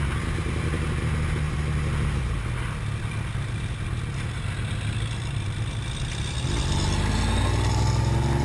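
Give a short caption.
Sport motorcycle ridden on the road, heard from the rider's helmet.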